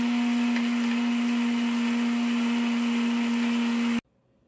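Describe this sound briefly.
Electric mixer grinder running at one steady pitch, grinding grated coconut and dried red chillies into a masala paste.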